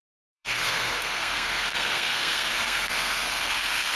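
Silence for about the first half second. Then a steady outdoor hiss of background noise starts suddenly, with one sharp click about three seconds in.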